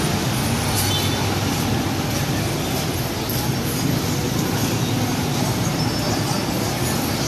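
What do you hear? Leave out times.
Busy street ambience: steady road traffic from cars and motorcycles, with people's voices mixed in.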